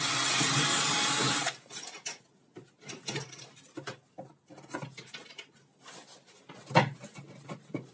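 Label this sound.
wood handling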